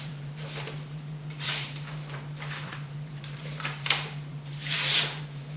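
A freshly sharpened pocket knife blade slicing through a sheet of paper, about five short hissing swishes a second or so apart. The cuts feel much smoother, a sign of the newly polished edge.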